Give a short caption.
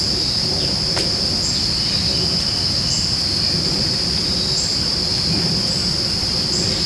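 Insects trilling in one steady, unbroken high-pitched drone.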